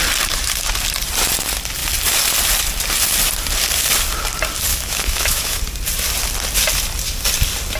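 Dry grass and fallen palm leaves crackling and rustling as a burning palm-leaf torch is dragged through them and sets them alight. Dense, irregular crackles throughout, with a louder burst about two seconds in.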